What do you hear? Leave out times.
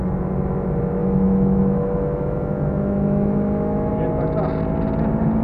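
Car engine heard from inside the cabin while driving hard on a race track, its note holding steady and slowly climbing as it pulls through the gears.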